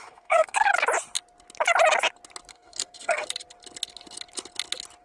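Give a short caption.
Metal clicks and clinks as a Kenmore sewing machine's needle plate and shuttle-area parts are handled and fitted back on, coming in about six short clusters spread over the stretch.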